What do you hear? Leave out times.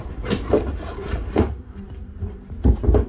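Cardboard shipping carton being handled: flaps scraping and rustling, a shoebox slid out and set down on the table.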